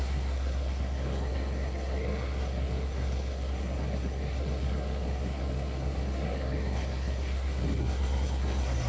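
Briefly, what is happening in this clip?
Biglia B301 CNC lathe running with its spindle turning at speed, a steady low hum with a few fixed tones.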